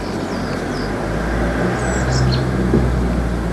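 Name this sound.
helicopter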